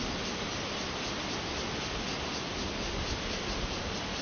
Rueisuei Township, Hualien County - Birds singing
Traffic Sound, Birds singing
Zoom H2n MS+XY